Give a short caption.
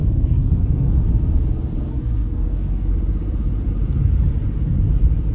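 A car driving, heard from inside the cabin: a steady low rumble of engine and tyre noise.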